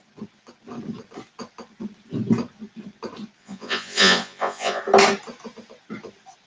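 Handling noise of a piezo pickup's thin lead being fed through a drilled hole in an acoustic guitar's body: small rustles and taps of the cable on the wooden body, with two louder scrapes about a second apart midway through.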